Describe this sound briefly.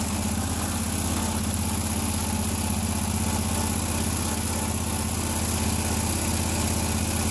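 John Deere riding lawn tractor's engine running steadily with a low hum while the tractor drives across grass.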